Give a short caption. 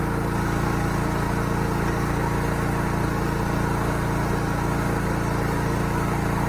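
The 13-horsepower engine of a high-pressure sewer jetter runs steadily, driving the pump during a nozzle test.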